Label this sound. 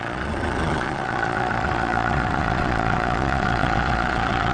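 tractor engine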